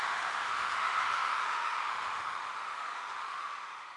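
A rushing noise that swells up and fades away over a few seconds, with no voice or tune in it.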